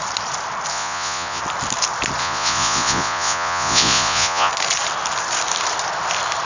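Footsteps through wet leaf litter and dead grass at the edge of floodwater, with irregular sharp clicks and cracks of twigs, over a steady hiss.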